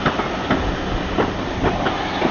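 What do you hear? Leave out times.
Steam-hauled passenger train passing: GWR Manor-class locomotive 7827 and its coaches, wheels rumbling with a steady rapid clatter over the rail joints.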